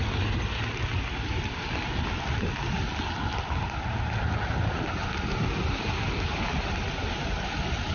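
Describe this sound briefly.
Heavy rainforest rain falling steadily.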